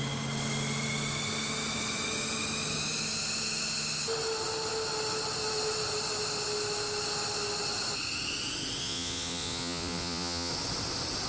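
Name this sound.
jet engine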